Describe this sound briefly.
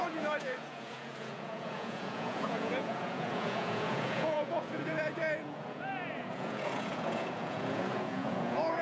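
Several banger-racing cars' engines revving hard under wheelspin, with tyres screeching, a dense mix of pitches rising and falling over each other.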